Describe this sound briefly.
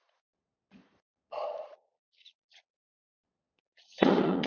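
A person's breath and short, quiet vocal sounds.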